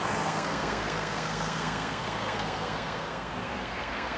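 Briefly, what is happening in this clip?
Motorcycle running at a steady pace on the road: a low, even engine drone under a steady rush of wind and road noise.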